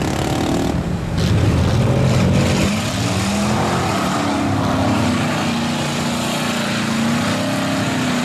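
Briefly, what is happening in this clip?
Engines of four-wheelers and mud-bogging pickup trucks revving hard while driving through deep mud and water.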